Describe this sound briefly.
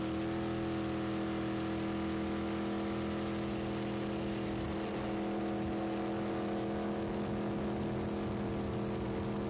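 Jet boat's engine running hard at a steady high speed under way, over a rush of wind and water.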